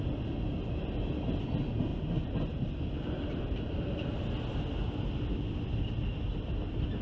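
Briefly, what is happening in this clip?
Freight cars rolling past on jointed rail: a steady low rumble of steel wheels on track.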